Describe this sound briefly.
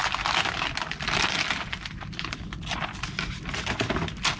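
Packaging crinkling and rustling in irregular bursts as cables are handled and unpacked from their wrapping.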